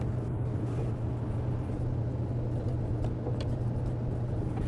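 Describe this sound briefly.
Steady low hum and hiss of background noise, with a few faint clicks as small screws are turned in by hand with a screwdriver.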